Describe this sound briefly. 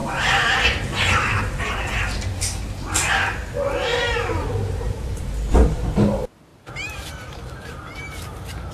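Cats fighting.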